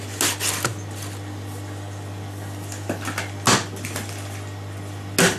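Plastic film crinkling as it is peeled off a plastic food tray, followed by two sharp knocks about two seconds apart, the loudest sounds, over a steady low hum.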